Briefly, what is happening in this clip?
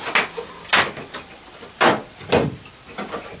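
Irregular sharp wooden knocks and clacks, about a dozen, as thin split wooden roof shingles are handled and knocked against each other and a small hand tool.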